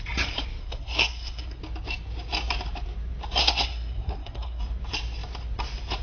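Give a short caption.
Hard plastic parts being handled, giving scattered light clicks and rattles: a steering-column cover and an indicator stalk switch assembly.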